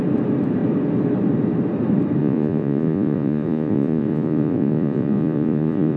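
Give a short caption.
Steady cabin noise inside an easyJet Airbus A320 in flight, heard from a window seat over the wing: the even rush of engines and airflow, deep and unbroken, with a faint steady hum on top.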